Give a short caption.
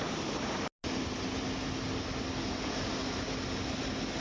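Ocean surf breaking on a beach, with wind on the microphone, as a steady loud rush.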